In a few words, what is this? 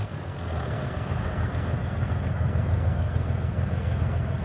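armored vehicle engine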